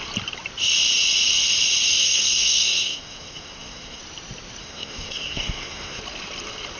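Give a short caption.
Scuba diver breathing underwater through a regulator.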